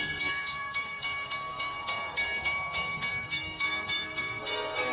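Grade-crossing warning bell ringing rapidly, about four or five strokes a second, warning of an approaching Amtrak train. Near the end the approaching train's horn sounds over the bell.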